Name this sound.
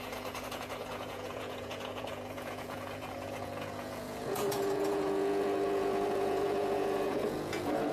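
espresso machine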